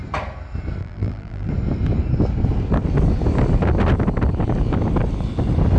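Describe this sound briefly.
Timberjack forestry machine running, a heavy, continuous mechanical rumble.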